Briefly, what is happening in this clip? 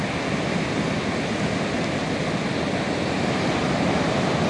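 Ocean surf breaking and washing up a sandy beach: a steady rushing that swells and eases slowly.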